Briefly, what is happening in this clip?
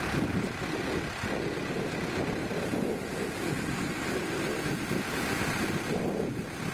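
Self-propelled grape harvester running steadily, with a tractor's engine alongside, as the harvester's raised grape hopper is lowered after tipping its load into the trailer.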